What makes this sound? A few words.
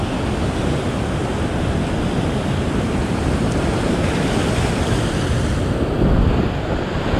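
ocean surf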